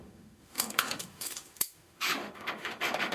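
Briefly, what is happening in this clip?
Metal clicking and scraping of water-pump pliers gripping and turning a steel gas-pipe union nut against a gas control valve's fitting while the gas line is tightened.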